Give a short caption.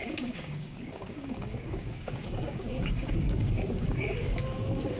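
A flock of domestic pigeons cooing, with bursts of wing flapping.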